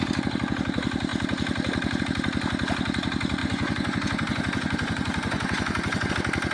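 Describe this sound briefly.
Single-cylinder diesel engine of a two-wheel walking tractor running steadily under load as it pulls a harrow through a flooded rice paddy.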